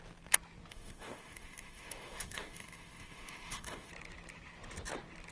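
Baitcasting reel retrieve after a cast: one sharp click about half a second in as the reel is engaged, then soft swishing strokes about every second and a bit as the topwater propeller lure is worked back.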